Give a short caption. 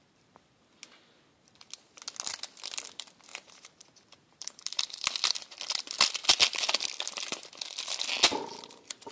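Plastic wrapping of a pork pie being crinkled and torn open. It starts as scattered crackles and builds into dense, near-continuous crinkling for most of the stretch.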